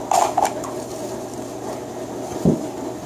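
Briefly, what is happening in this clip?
Clear plastic lens dome of an LED anchor light being twisted off its black base.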